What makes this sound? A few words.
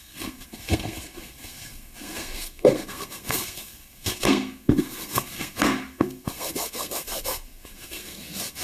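carry case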